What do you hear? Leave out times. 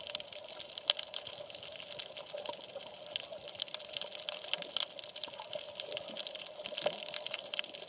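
Underwater ambience over a coral reef picked up by a submerged camera: a steady, dense crackle of tiny clicks with a faint hum underneath.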